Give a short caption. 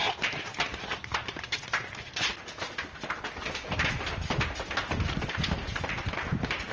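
A dense, irregular clatter of knocks, taps and thumps.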